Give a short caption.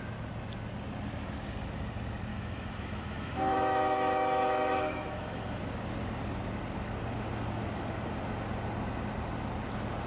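Union Pacific diesel locomotive's multi-chime air horn sounding for a grade crossing.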